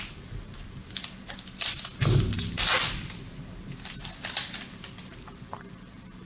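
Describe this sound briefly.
A trading-card pack being opened by hand: a soft thud on the table, light wrapper rustling.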